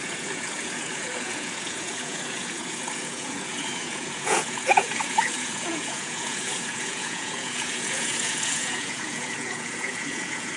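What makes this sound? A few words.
garden hose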